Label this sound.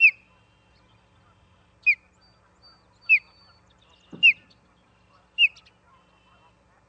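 osprey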